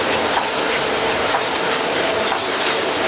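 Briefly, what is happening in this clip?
Envelope making machine (Model 820) running: a loud, steady mechanical clatter made of rapid, even clicks.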